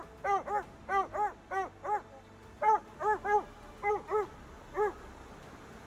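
Coonhound barking steadily at a tree, about two short barks a second, each rising and falling in pitch: the bark of a hound that has treed a raccoon. The barking stops about five seconds in.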